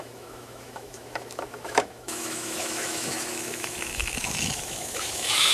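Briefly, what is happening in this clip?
A few light plastic clicks as parts are seated in a hang-on-back aquarium filter.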